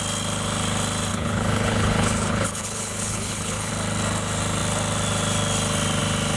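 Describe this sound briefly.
An angle grinder cutting into a metal water main, its high whine wavering and dipping as the disc bites, over the steady hum of a petrol generator.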